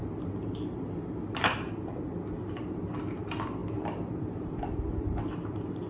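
Small plastic toy pots and lids being picked up and set down: one sharp click a little over a second in, then lighter clicks and taps, over a steady low hum.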